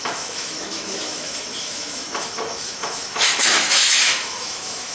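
Marker pen squeaking and scratching on a whiteboard in a few short strokes, the two loudest a little past halfway.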